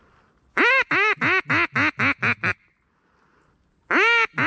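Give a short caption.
Duck call blown in the cadence of a hen mallard: two runs of loud quacks, each of about eight notes that start long and get shorter and quicker.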